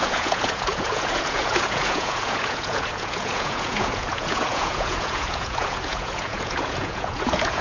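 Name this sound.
waves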